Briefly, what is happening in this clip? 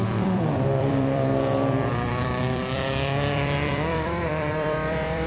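Racing car engines revving hard as cars lap the circuit.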